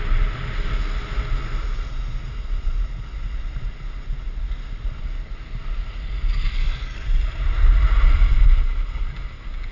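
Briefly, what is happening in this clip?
Snowboard sliding and carving over groomed snow, a steady scraping hiss that swells louder in several turns.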